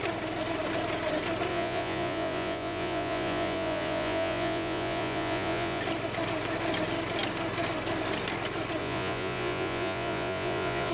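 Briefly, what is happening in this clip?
Walk-behind chain trencher's engine running steadily as the digging chain cuts a trench through lawn soil.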